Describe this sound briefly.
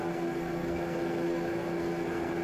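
Steady hum of a running appliance with several held tones.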